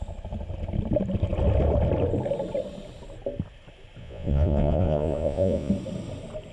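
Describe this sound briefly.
Scuba diver breathing through a regulator underwater.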